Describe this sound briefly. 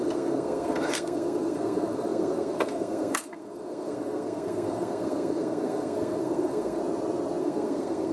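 Hammer striking the steel coil of a forged snail striker clamped in a bench vise: a few scattered blows.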